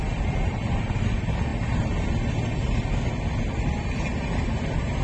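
Steady low-pitched running noise of a moving vehicle, with a few faint short tones near the end.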